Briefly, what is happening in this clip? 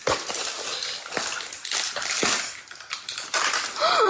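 Wrapper crinkling as it is peeled off a small plastic toy capsule.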